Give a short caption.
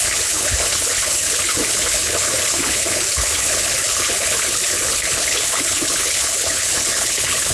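Small waterfall pouring in a steady rushing splash, heard from right under the falling water, with occasional low thumps.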